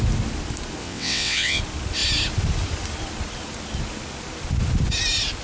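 Songbird giving short, hissing 'sssst' calls: two about a second apart, then another near the end. A low rumble sounds near the end.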